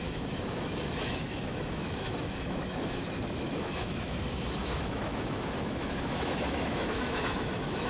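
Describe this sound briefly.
Intermodal freight cars carrying trailers and containers rolling past at speed close by: a loud, steady rumble of steel wheels running over the rails.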